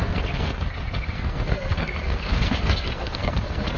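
Steady low rumble of an open safari vehicle driving on a dirt track, with wind buffeting the microphone.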